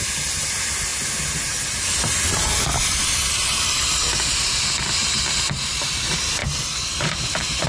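Jack being let down under the rear hub: a steady, loud hiss from its release valve, with a few light clicks and knocks in the second half as the suspension and new coil spring take the load.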